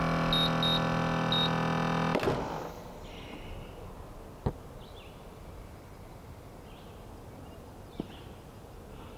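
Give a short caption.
Compressor of a battery-powered tennis-ball launcher humming steadily, with three short high beeps.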